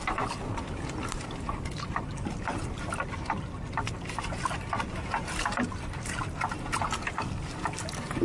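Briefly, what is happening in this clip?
A fishing net being hauled by hand over the side of a small wooden outrigger boat: scattered clicks and knocks of the net against the hull over a steady low wash of water and wind.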